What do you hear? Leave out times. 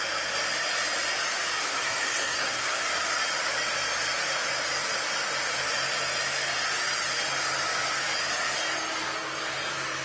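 Handheld heat gun running steadily, an even rush of blown air, passed over wet acrylic pour paint to burst air bubbles.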